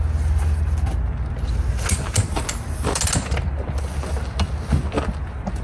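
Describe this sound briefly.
Telescoping metal ladder of a rooftop tent being pulled out and extended, its sections clicking into place.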